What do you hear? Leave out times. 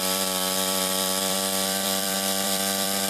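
Salem Master 58cc two-stroke chainsaw held at full throttle, cutting lengthwise along a cedar beam at a steady high pitch.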